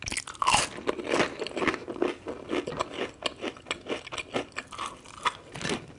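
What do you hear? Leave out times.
Crunchy biting and chewing of a fried onion ring dipped in ketchup, close to the microphone: a quick, irregular run of crisp crunches.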